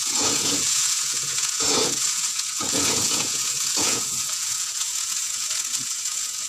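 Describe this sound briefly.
Chicken fried rice sizzling in a metal wok.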